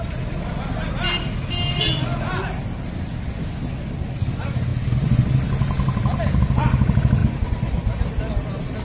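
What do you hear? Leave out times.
Street traffic noise: vehicle and motorcycle engines passing with occasional horn toots, mixed with people's voices.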